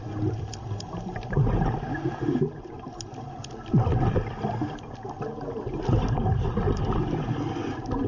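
Underwater bubbling and gurgling, most likely a diver's exhaled breath, swelling in waves about every two seconds.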